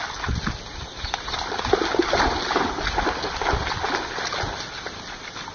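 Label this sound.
splashing water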